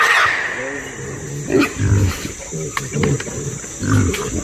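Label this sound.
gunshot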